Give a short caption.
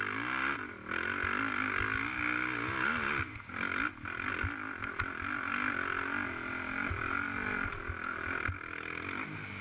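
Honda TRX450R race quad's single-cylinder four-stroke engine revving hard and falling off again and again as it is ridden flat out over rough sand, with wind buffeting and knocks from the bumps.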